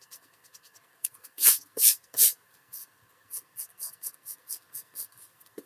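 Pencil scratching on sketchbook paper: three firmer strokes about one and a half seconds in, then a run of short, lighter strokes, about four a second.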